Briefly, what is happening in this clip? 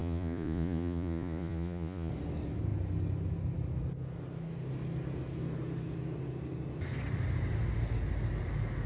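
Steady outdoor engine and vehicle rumble with shifting low engine tones.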